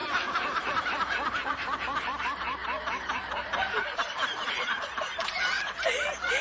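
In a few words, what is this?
laughter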